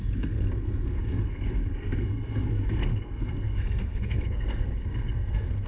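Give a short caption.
Cyclocross bike being ridden hard, with steady heavy wind rumble on the microphone and frequent short rattles and clicks from the bike over rough ground.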